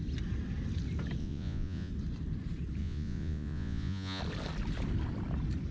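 Wind rumbling on an action camera's microphone as a mountain bike rides along a bumpy, muddy dirt track, with scattered light clicks and rattles from the bike. A brief scratchy burst comes about four seconds in.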